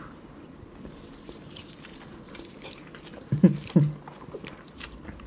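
Mouth sounds of people eating noodles by hand: faint wet chewing and slurping clicks throughout, with two short louder sounds about three and a half seconds in.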